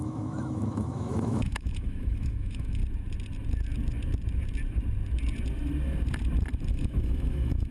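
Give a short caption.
Suzuki Samurai 4x4 engine running while the vehicle drives off-road.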